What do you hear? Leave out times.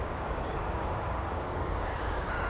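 Male Eurasian blackbird singing.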